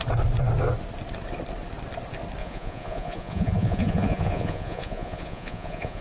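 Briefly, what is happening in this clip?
Muffled underwater sound picked up by a camera held underwater while snorkelling.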